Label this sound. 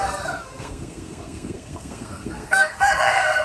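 animal call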